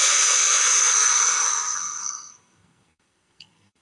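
A woman's long breath blown out slowly through pursed lips, a steady hiss that fades away and ends about two and a half seconds in.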